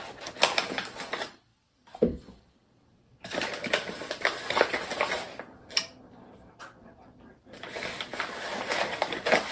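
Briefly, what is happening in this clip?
Paper flour sack rustling and crinkling as a cup scoops flour out of it and tips it into a ceramic mixing bowl.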